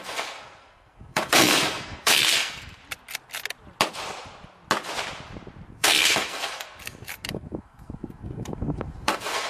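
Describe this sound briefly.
Rifle shots from a Marlin 783 bolt-action .22 WMR.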